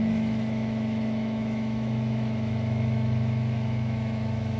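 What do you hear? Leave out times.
Hydraulic rags baler's pump running with a steady hum.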